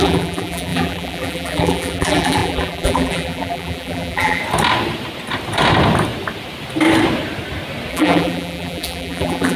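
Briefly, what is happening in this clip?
Canaries moving about in a wire cage.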